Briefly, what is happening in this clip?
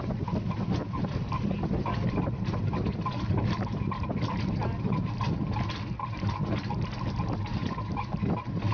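Horse-drawn wagonette rolling over a dirt and grass track: a steady low rumble with constant rattling and knocking of the carriage, heard through a camera clamped to the wagon's frame.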